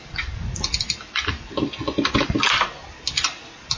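Typing on a computer keyboard: irregular keystrokes, loudest in a quick run of keys about two and a half seconds in.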